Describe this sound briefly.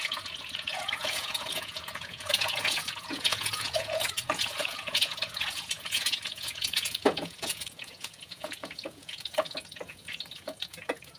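Whole boiled eggs sizzling in hot oil in a nonstick kadhai: a steady crackling sizzle full of small pops.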